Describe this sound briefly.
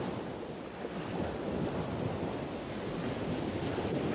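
Ocean surf: waves breaking and washing in over and over.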